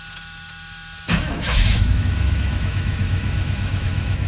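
A dash warning buzzer sounds steadily with the ignition on. About one and a half seconds in, the 1981 Chevrolet C10's starter cranks briefly, then the engine catches and settles into a steady idle.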